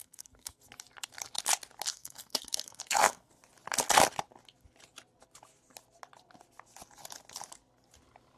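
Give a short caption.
Foil wrappers of Donruss baseball card packs being torn open and crinkled, in three spells of crackling, with two single knocks between them.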